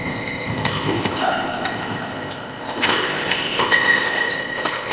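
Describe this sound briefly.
Badminton rackets striking a shuttlecock in a doubles rally.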